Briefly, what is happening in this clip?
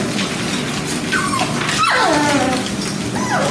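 A litter of puppies making high cries while they play and wrestle.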